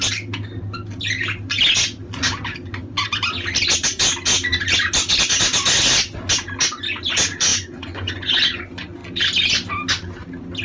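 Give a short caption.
Budgerigars chattering and squawking in quick runs of clicks and chirps.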